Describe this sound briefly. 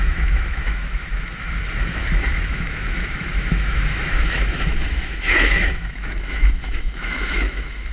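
Wind buffeting a GoPro camera's microphone while riding downhill, with snow hissing and scraping under the rider's edges.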